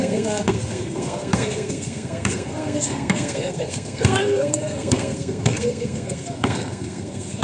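Basketball dribbled on a concrete court, bouncing about once a second, with players' voices in the background.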